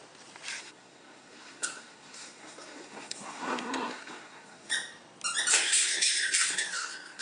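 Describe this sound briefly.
Pet dogs playing.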